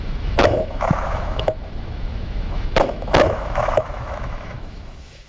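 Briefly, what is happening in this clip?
Rifle shots fired at hogs through a thermal scope.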